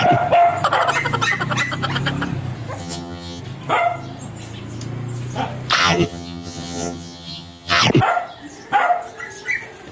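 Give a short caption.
Close-up eating sounds of fried pork leg being bitten and chewed, with sharp crunching snaps as the loudest events.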